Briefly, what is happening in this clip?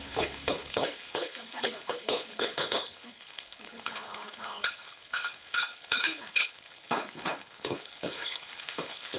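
Metal ladle scraping and knocking against a steel wok as egg fried rice is stir-fried, with the sizzle of the frying rice.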